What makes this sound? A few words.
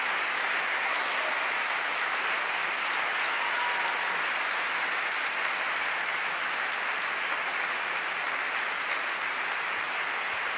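applause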